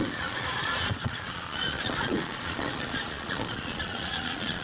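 Radio-controlled monster trucks' motors whining and wavering in pitch as they race on dirt, with a couple of short thumps about one and two seconds in.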